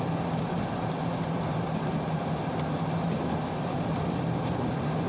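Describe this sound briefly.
Steady in-cabin noise of a car driving: engine and road noise with a constant low hum.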